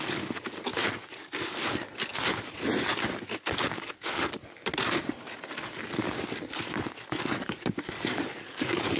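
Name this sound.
footsteps in snow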